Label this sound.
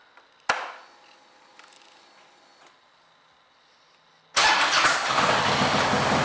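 motorcycle engine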